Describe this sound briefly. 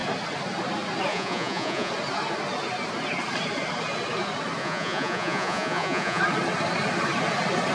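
Indistinct voices over a steady outdoor background noise.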